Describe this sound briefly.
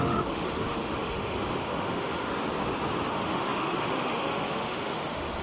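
Ocean surf rushing steadily, with wind buffeting the microphone.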